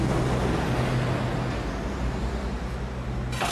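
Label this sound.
machine hum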